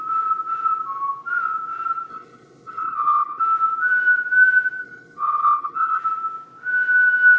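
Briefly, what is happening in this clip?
A person whistling a tune: a string of short and held notes that step and slide between pitches, with brief pauses between phrases.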